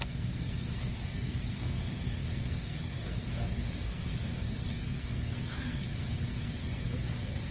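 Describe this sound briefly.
Steady low hum with an even hiss, room noise.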